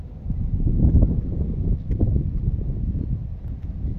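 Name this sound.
wind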